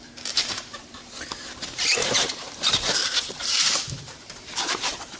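Irregular scraping and rustling from work on a rubber snowmobile track, loudest about two to four seconds in.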